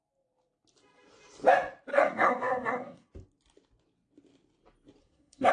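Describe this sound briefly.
Dog barking.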